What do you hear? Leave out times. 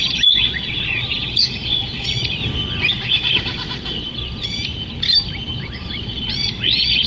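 A dense chorus of small birds chirping: many short, high calls overlapping without pause.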